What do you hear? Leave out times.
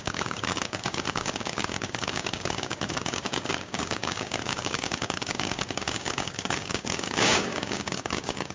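Supercharged nitro V8 funny car engines idling with a steady crackling rumble.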